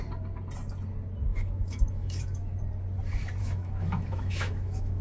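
Wet squishing of a hand working ground urad dal batter and water in a steel bowl, with light clinks of steel utensils and bangles, under a faint steady hum; a louder clatter of steel dishes near the end.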